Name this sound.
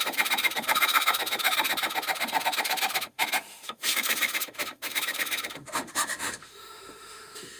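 metal scraper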